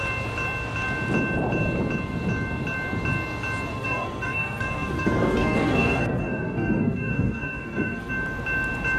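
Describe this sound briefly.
Diesel road-switcher locomotive running as it pulls loaded scrap-metal gondolas, with a steady high-pitched ringing tone held throughout.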